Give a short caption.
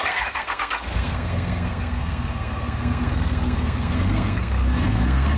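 A short censor bleep.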